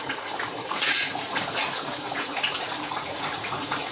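Egg masala curry bubbling at a simmer in a kadhai over a lit gas burner, a steady wet bubbling full of small pops. About a second in a metal spoon clinks sharply against the pan.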